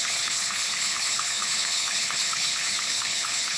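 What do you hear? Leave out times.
Lego vacuum engine, a piston engine built from Lego bricks and driven by a vacuum cleaner's suction, running steadily at speed. Its plastic parts make a fast, even clatter over the steady rush of air drawn through by the vacuum cleaner.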